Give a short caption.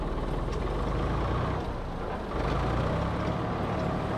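Ford 4610 tractor engine running steadily while pulling a hay rake.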